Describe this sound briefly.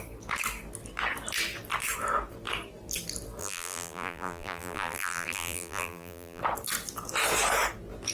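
Close-miked mouth sounds of a person eating fish curry and rice by hand: wet chewing with many quick, irregular clicks and smacks.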